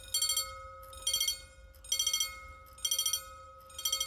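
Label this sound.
level-crossing bell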